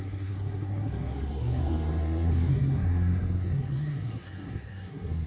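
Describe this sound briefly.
A car drives past on the street.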